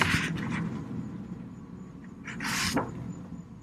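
Two short, faint breaths, one at the start and a slightly louder one about three seconds in, over quiet room tone.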